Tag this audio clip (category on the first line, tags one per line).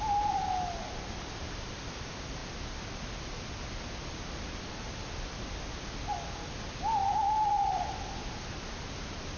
Soundscapes > Nature
Cote-dor
D104
forrest
late-evening